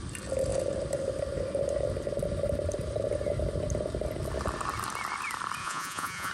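Hot water running from a samovar's tap into a porcelain teapot, starting about half a second in. The pitch of the stream steps up about four and a half seconds in as the pot fills.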